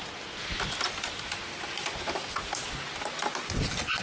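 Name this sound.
vent cover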